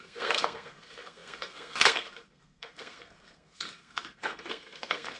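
Airsoft gear being handled: rustling, scraping and knocks of the rifle and plate-carrier kit. The loudest is a sharp clack about one and a half seconds in, followed by a run of smaller knocks near the end.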